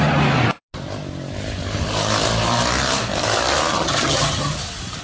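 Dirt bike engines revving hard, cut off by a moment of silence about half a second in. Then another dirt bike engine revs up and swells as the bike launches off a jump ramp, dropping away near the end.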